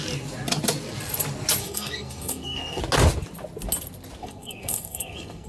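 A bunch of keys jingling and clinking in a hand, with one louder knock about three seconds in.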